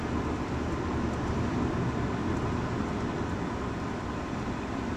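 Steady road and engine noise of a car driving at an even speed, heard from inside the cabin.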